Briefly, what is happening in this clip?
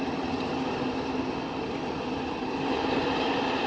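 Krone BIG X 1180 forage harvester's 24-litre V12 engine and chopping drum running steadily under load while cutting maize, a continuous machine drone with a steady hum.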